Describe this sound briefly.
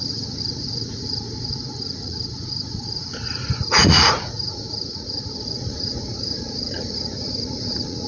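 Steady insect chorus with a fast, even pulsing, high-pitched.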